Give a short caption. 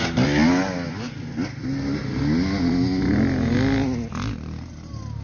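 Off-road enduro motorcycle engine revving hard as a bike passes close.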